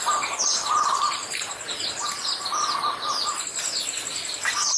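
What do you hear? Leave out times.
Birds chirping and calling in many short notes, several louder nearby calls standing out.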